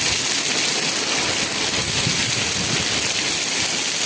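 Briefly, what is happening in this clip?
Steady rain falling on a wet cobblestone street: an even hiss of drops on stone and puddles.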